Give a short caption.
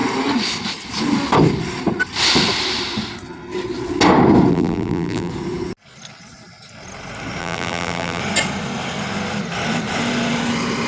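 Tipper truck engines running while the trucks unload stone dust, with three loud bangs, and the sound breaks off abruptly a few times.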